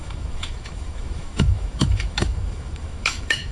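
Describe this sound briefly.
Tent poles clinking and knocking together as they are taken down and packed.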